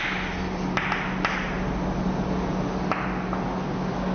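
Chalk tapping and scratching on a blackboard as words are written: several short sharp taps, each trailing off in a brief scrape, over a steady electrical hum.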